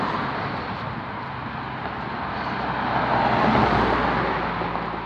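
Road traffic: cars passing close by with tyre noise that swells twice, loudest about three and a half seconds in, with a low engine hum under the second pass.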